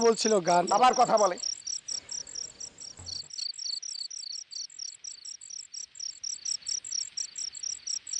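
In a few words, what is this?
cricket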